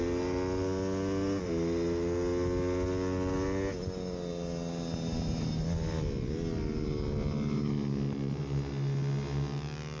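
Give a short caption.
IMR 190cc pit bike's single-cylinder four-stroke engine at full throttle around a track, its pitch climbing through each gear and dropping sharply at each shift.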